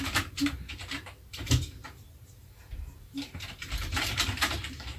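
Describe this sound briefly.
Typing on a computer keyboard while writing an email.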